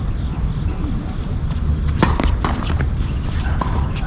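Tennis ball bouncing on a hard court before a serve: a few sharp knocks about two seconds in and one more near the end, over a low outdoor rumble.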